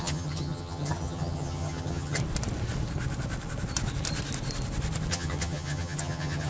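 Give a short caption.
Hands sprinkling and rubbing ground spice onto raw pork slices on a wooden board, a soft scratching, with many sharp crackles from a wood campfire.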